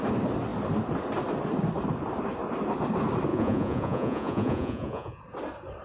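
A MEMU electric multiple unit passing close alongside on the adjacent track, heard from the open door of a moving train: a loud, dense rush of wheels on rail and air that drops away about five seconds in as its last coach clears.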